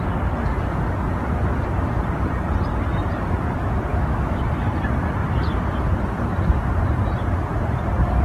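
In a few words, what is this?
city traffic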